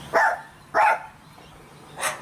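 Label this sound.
barking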